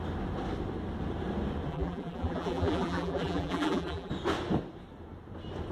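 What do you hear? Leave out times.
Old Heliopolis tram running along the track, heard from inside its driver's cab.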